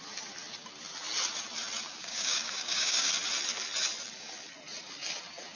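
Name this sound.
rustling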